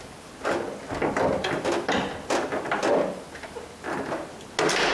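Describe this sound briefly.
Black plastic side mirror of a 1999 Toyota 4Runner creaking, scraping and knocking against the door as it is worked back and forth and pulled off its assembly-line clip.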